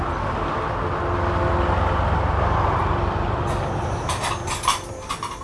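Steady low rumble with a hiss, like passing traffic, swelling a little near the middle and then easing off. Near the end come several sharp clicks and taps.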